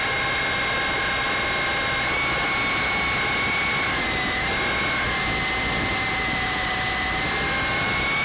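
Blade CX2 coaxial electric RC helicopter's motors and rotors whining steadily, heard close up through the camera mounted on it. The pitch dips a little twice midway and rises again near the end as the throttle changes in flight.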